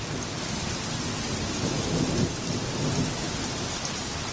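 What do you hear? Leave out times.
Steady rain falling.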